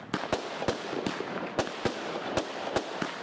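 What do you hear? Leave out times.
Aerial fireworks going off in rapid succession: a dense run of sharp bangs over continuous crackling.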